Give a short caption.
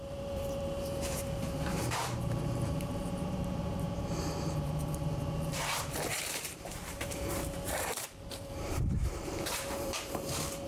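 A steady mechanical hum from a running fan or motor.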